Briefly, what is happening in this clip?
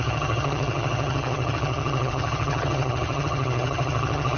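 Yamaha WR250 single-cylinder four-stroke dirt bike engine idling with a steady, even beat.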